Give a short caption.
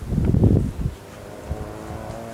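Wind gusting on the microphone.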